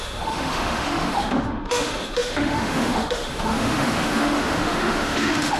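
Sheet-metal slip roll rolling a sheet of stucco aluminium into a curve: a steady mechanical running noise with the sheet scraping through the rolls and a few sharp clicks of metal.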